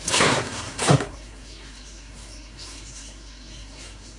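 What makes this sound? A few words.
marker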